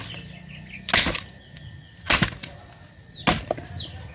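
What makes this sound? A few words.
fruit striking wood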